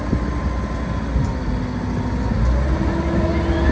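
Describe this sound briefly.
Cat 914G wheel loader's diesel engine running as the loader drives past, its pitch dipping and rising a few times as the revs change.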